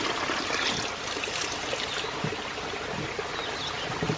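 Steady rush of running creek water, with water trickling from a bucket intake box, and a few faint knocks.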